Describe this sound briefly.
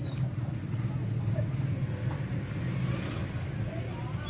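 A steady low mechanical drone, like an engine running, holding level throughout.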